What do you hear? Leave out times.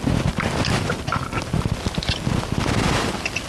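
Metal hook of a wooden-handled oyster pick clicking and scraping against oyster shell as the meat is pried loose.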